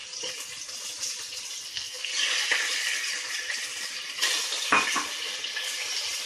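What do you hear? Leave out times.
Raw boneless chicken pieces sizzling in hot olive oil with chopped garlic in a pan on high heat, stirred with a wooden spatula: a steady, loud frying hiss.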